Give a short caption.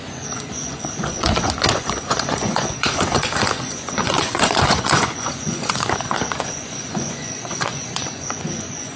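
Potato chips being eaten from a crinkly foil bag.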